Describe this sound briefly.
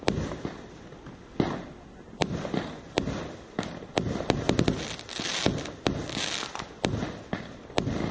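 Aerial fireworks going off in rapid succession, a dense stream of sharp bangs from bursting shells.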